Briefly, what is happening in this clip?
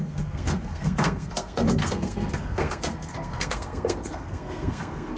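A freshly landed slimy mackerel flapping and slapping against the boat's deck as it is grabbed and unhooked.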